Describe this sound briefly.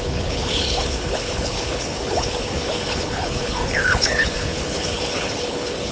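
Outdoor bush ambience.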